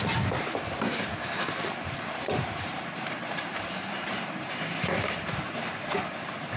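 Paper being handled and moved by hand: a few scattered soft knocks and rustles over quiet room tone.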